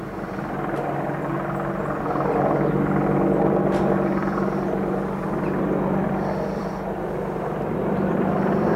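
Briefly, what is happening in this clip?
Apache attack helicopter flying overhead: a steady drone with a fast low rotor pulsing that swells and fades as it circles. The jet engines of a Boeing 747 on approach to land blend in during the later part.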